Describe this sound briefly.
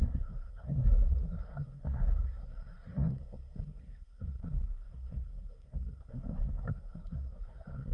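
Small waves slapping against the hull of an inflatable boat, with wind buffeting the microphone.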